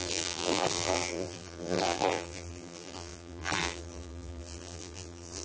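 Handling noise while unboxing: a few short rustles and clicks of paper wrapping and a plastic watch band being turned over in the hands, separate sounds a second or so apart, the sharpest about three and a half seconds in.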